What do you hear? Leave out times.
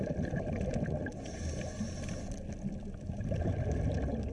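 Scuba diver breathing through a regulator underwater.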